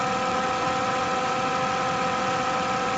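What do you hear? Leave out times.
Low, steady background hum made of a few held tones over a faint hiss.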